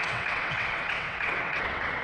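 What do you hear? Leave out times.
Table tennis rally: the celluloid-type ball clicking off rackets and the table in quick exchanges, ringing in a large, mostly empty hall, with a few heavier knocks along the way.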